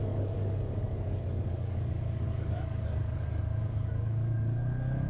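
ATV engine running at a steady speed, then revving up about four and a half seconds in.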